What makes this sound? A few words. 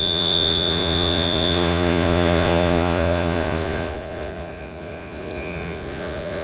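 freight train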